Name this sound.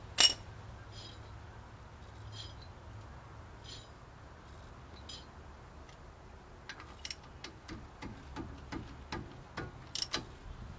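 ratchet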